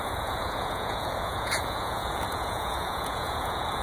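Sirloin steaks sizzling on a grill grate over hot coals: a steady hiss, with one sharp pop about two seconds in.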